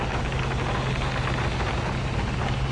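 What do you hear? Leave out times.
Steady rain falling, a dense even wash of many small drops, with a low steady hum underneath.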